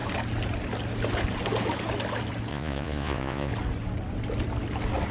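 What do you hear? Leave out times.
Small waves lapping and trickling against shoreline rocks, over a steady low hum.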